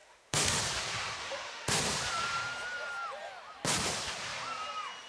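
Aerial firework shells bursting overhead: three loud booms, about half a second, two seconds and four seconds in, each trailing off in a long echoing rumble.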